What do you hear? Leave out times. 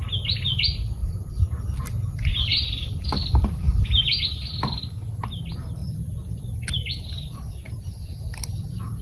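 A small bird chirping repeatedly.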